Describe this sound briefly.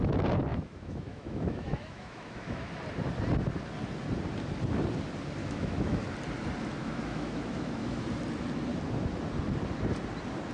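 Wind buffeting the microphone in gusts over the steady wash of sea waves on the shore.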